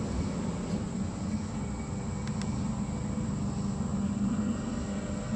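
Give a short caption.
Steady low mechanical hum with a thin, high, constant whine above it; no distinct knocks or clicks.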